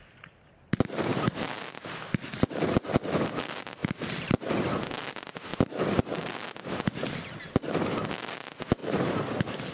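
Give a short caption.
Rubro 'Steel Rain' consumer firework going off.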